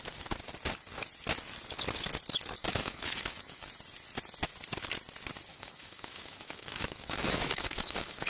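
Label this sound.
LEGO bricks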